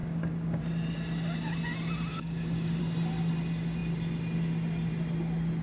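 Compressed air hissing steadily through an inflator chuck into the inflation valve of Air Lift LoadLifter 5000 rear air springs, starting about half a second in after a few light clicks, with a brief rising whistle early in the hiss. A steady low hum runs underneath.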